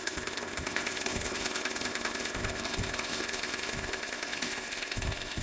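Homemade tin-can Stirling engine running steadily, a fast, even mechanical clatter of its crank and linkage, with occasional dull low thumps.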